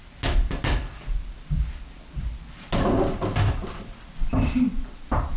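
A small ball bouncing on the floor and knocking against a door-mounted mini basketball hoop and door: a string of separate thuds and knocks at uneven intervals.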